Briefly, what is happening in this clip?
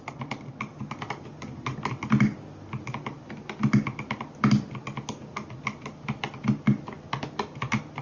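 Typing on a Machenike K500F-B81 gasket-mount mechanical keyboard with GR-Ice linear switches and transparent keycaps: a quick, uneven run of key clacks with a few short pauses.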